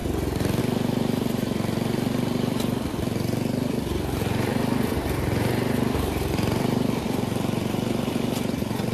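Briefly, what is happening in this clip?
A 1960s Simplicity Sno-A-Way snowblower's small gasoline engine running as the machine works through snow.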